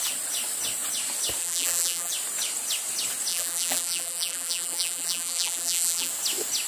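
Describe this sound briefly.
Insects chirping outdoors: a steady high hiss with a fast, even pulsing chirp.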